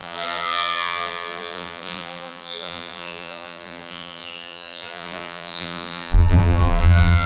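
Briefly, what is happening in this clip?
Futsal players shouting and calling to each other in a large sports hall, over the thuds of the ball being kicked and bouncing on the wooden floor.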